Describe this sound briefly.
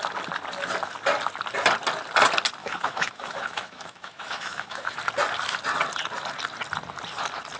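German Shepherd puppies eating wet minced meat from stainless steel bowls: faint, irregular wet smacking and chewing with small clicks.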